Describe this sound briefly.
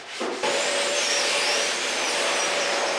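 Rubber-gloved hand scrubbing soapy glass shower-screen panels.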